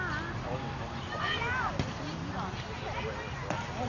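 Baseball smacking into the catcher's mitt near the end, a single sharp pop, after a fainter click about halfway through. Voices calling out from the field or sideline run underneath.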